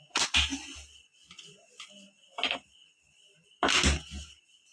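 Wooden rolling pin knocking and clattering against the rolling board while a thin sheet of samosa dough is rolled out and turned by hand: a sharp knock about half a second in, a lighter one past the middle, and a louder double knock near the end.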